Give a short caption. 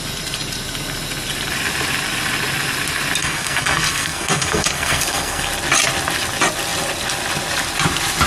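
Kitchen cooking sounds.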